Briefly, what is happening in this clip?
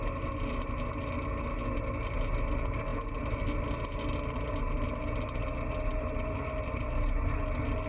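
Off-road vehicle's engine running at a steady, even speed while driving a rough dirt track, its pitch wavering only slightly, over a constant low rumble.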